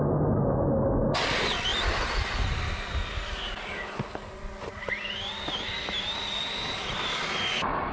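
Traxxas Slash RC truck's electric motor whining as it drives, the whine rising sharply in pitch about four and a half seconds in as it speeds up, over tyre and gravel noise.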